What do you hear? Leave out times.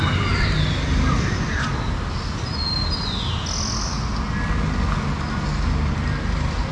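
Outdoor street ambience: a steady low rumble of passing traffic.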